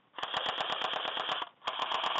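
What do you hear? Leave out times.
Airsoft rifle firing on full auto close to the microphone.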